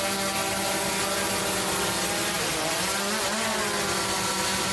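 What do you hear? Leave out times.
DJI Mavic 3 quadcopter hovering close by, its propellers whining steadily.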